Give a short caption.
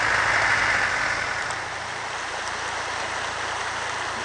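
Land Rover Defender wading through a river ford: water rushing and splashing around its wheels over a low, steady engine note.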